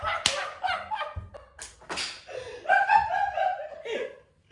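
About four sharp hand claps in the first two seconds, followed by loud laughing voices.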